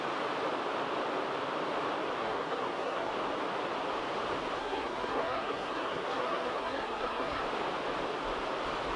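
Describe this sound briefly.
Heavy rain pouring down on the forest and streaming off the roof edge.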